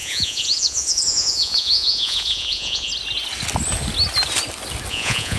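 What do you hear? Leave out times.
Birds chirping and calling, with many short notes sliding up and down in pitch.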